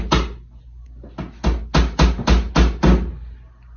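Hammer tapping a nail through a picture hanger into the wall. There are two strikes, a pause of about a second, then a quick run of about six strikes, roughly three or four a second.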